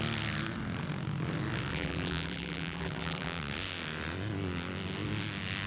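2021 Yamaha YZ250F's 250cc four-stroke single-cylinder engine being ridden hard on a dirt track, its revs rising and falling with the throttle.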